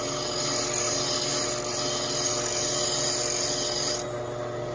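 Delta variable-speed bench grinder with an 80-grit CBN wheel grinding the primary bevel of a steel chisel: a steady high grinding hiss over the motor's hum. About four seconds in the hiss drops away as the chisel comes off the wheel, leaving the grinder spinning.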